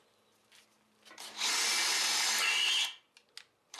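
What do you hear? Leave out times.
Cordless drill boring out a broken exhaust-manifold stud in a small-block Chevy cast-iron exhaust manifold with a 7/32-inch bit, run in bursts.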